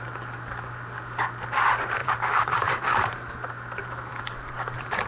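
Scattered rustles, taps and crinkles of a sealed box of trading card packs being opened and handled, with a steady low hum underneath.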